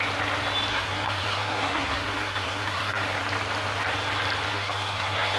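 Thick curry gravy with lentil dumplings simmering in a pan on a gas burner: a steady low hiss with many small bubbling pops, over a low steady hum.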